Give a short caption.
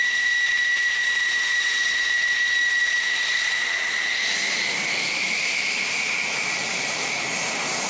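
F-16's single jet engine at taxi power: a steady high-pitched whine.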